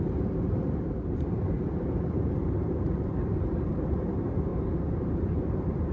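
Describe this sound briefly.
Steady low drone of a jet airliner's engines and airflow, heard inside the passenger cabin in flight.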